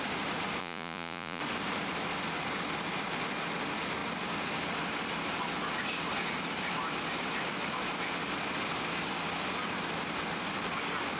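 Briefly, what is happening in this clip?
Steady drone of a DHC-6 Twin Otter's two Pratt & Whitney Canada PT6A turboprop engines and propellers, heard inside the cabin on approach to landing: a constant low hum under a wash of noise, with a faint high whine on top.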